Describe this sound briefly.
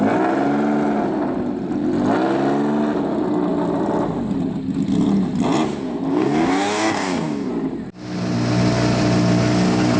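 Rally car engines at full throttle on a stage, revving hard with pitch repeatedly climbing and dropping through gear changes and braking, in several passes cut one after another.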